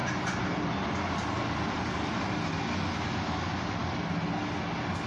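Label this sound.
street traffic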